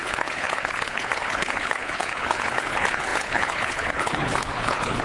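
Audience applauding steadily in a gymnasium.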